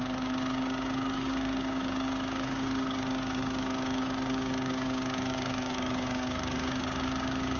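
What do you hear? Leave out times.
Toro TurfMaster 30-inch HDX walk-behind mower cutting long grass with side discharge.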